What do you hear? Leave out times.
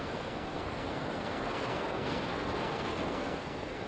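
Small ocean waves breaking on a sandy beach and washing up the shore.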